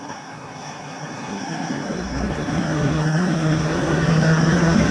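A Land Rover Discovery drives up a wet street towards the microphone. Its engine hum and the hiss of tyres on the wet road grow louder from about two seconds in.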